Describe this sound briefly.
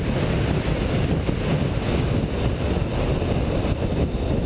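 A car being driven at speed: the engine runs under dense, steady wind and road noise.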